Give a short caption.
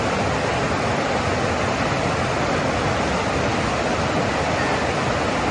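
Fast mountain river rushing over rocks through whitewater rapids: a steady, unbroken rush of water.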